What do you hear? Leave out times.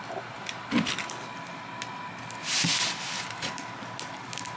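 A taped cardboard shipping box being handled by hand: scattered taps and knocks.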